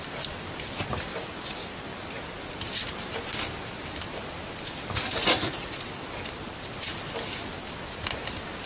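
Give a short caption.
Folded paper triangle units of modular 3D origami being handled and pushed onto a paper model: soft paper rustling with scattered crisp crinkles and clicks at irregular moments.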